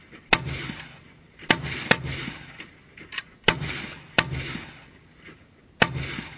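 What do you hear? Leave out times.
Semi-automatic rifle fire from several AR-15-style carbines shooting at once.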